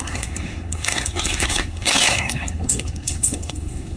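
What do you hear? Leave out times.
Plastic packaging crinkling and small plastic toy parts clicking and tapping as they are handled, with a few louder sharp clicks and a steady low hum underneath.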